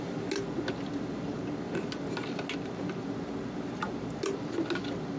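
Small plastic spoon clicking and tapping lightly while diced garlic is scooped from a glass jar into a pan of broth: a few sharp, irregular ticks over a low background hum.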